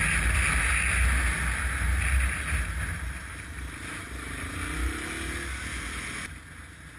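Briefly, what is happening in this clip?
Dual-sport motorcycle engine running at trail speed, heard from on the bike, with wind rushing over the microphone.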